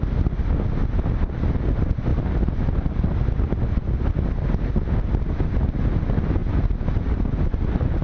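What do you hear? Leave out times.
Steady, loud wind rush over the microphone of a GoPro Hero 3 riding on a Multiplex Cularis RC glider in flight, a heavy low rumble with no steady motor tone in it.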